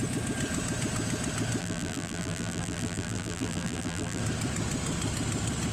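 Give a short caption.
Car engine idling steadily, with the AC switched on high. Refrigerant is being fed in at the low side, and the AC compressor has not yet kicked on because there is not yet enough pressure in the system.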